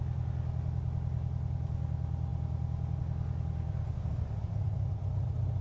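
Four-cylinder Lycoming IO-360 engine of a Piper Arrow II idling on the ground, a steady pulsing drone. About three and a half seconds in its note shifts and turns rougher.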